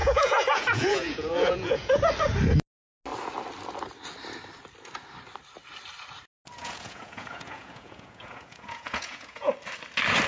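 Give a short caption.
People calling out.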